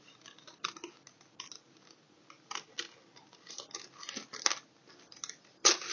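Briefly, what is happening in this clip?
Small scissors snipping out a shape from parchment paper in short, irregular faint cuts.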